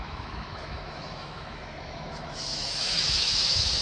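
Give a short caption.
Passenger train pulling into the station: a low rumble.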